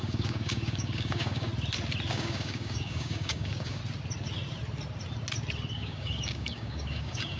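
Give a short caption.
Pruning shears snipping the roots of a wild-dug tree being prepared as a bonsai: a handful of sharp clicks spread through.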